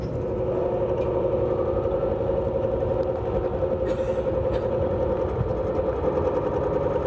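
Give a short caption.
An Alstom Régiolis train running on the rails, heard from on board: a steady rumble of wheels and track, with a whining drive tone.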